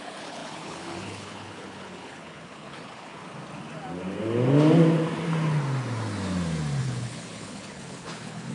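Audi R8 Spyder engine revving as the car pulls off. The pitch climbs to a loud peak about four and a half seconds in and drops away, a second shorter rev follows, and then it settles to a low steady run near the end.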